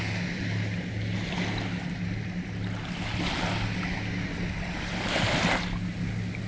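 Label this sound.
sea waves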